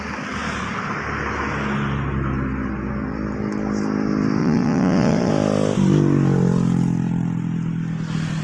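A motor vehicle drives past on the road close by: its engine note builds up over several seconds, then drops in pitch as it goes by, about five and a half seconds in.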